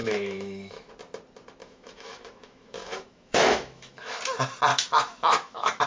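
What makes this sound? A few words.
balloon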